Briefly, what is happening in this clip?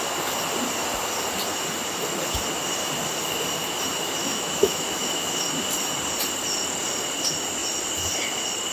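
Night insects, mostly crickets, sounding in a steady high-pitched chorus with a regular repeated chirp, over a background hiss.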